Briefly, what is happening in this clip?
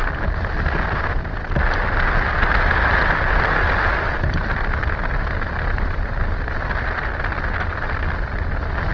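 Wind rush from the airflow around a hang glider in flight, buffeting the microphone.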